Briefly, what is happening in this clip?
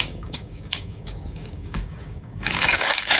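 Plastic sweet packaging crinkling and rustling as it is handled: Cadbury Gems packets and the wrapped Gems surprise ball. A few light clicks and taps first.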